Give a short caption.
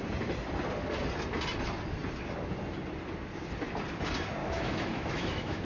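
A train of grain hopper wagons rolling past: a steady rumble of wheels on rail with recurring clacks as the wheelsets go over the rail joints.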